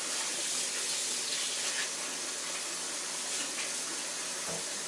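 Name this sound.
water tap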